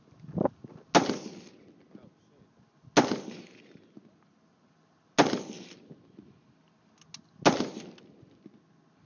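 Four rifle shots about two seconds apart, each a sharp crack followed by a rolling echo that dies away over about a second.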